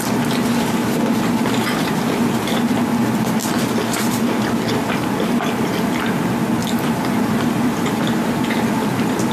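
A person chewing pizza close to the microphone: soft wet mouth clicks and smacks, with two sharper clicks about five and a half and nine and a half seconds in.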